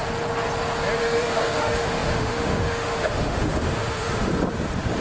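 Caterpillar hydraulic excavator's diesel engine running as the boom lifts the bucket. A steady whine over the engine rumble stops about four seconds in.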